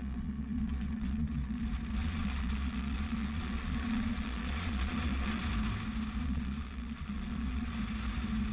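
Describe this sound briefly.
BMW car's engine driven hard, its note rising and falling as it accelerates and brakes, under heavy low rumble and wind noise on the in-car microphone.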